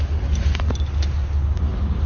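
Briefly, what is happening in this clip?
Outdoor wind rumbling on a phone microphone, with faint rustling and a few soft clicks as someone walks through tall grass.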